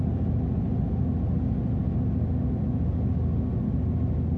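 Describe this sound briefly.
Intercity coach running at highway speed, heard from inside the passenger cabin: a steady low drone of engine and road noise.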